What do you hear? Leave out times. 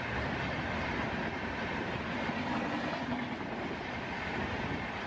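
Indian Railways express passenger coaches passing at high speed, wheels rumbling and clattering over the rails.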